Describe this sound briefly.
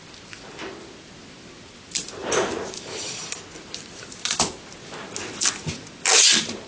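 Masking tape ripping as it is pulled off the roll and torn, in several noisy bursts.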